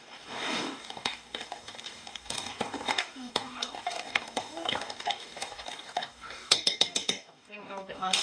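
Spoon clinking against a glass measuring jug as seasoning and cure are stirred into water to dissolve them: irregular clinks and scrapes, with a quick run of clinks about six and a half seconds in.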